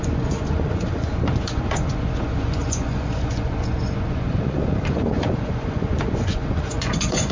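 Boat engine idling, a steady low rumble with a constant hum, with scattered light clicks and knocks from the fishing gear and deck.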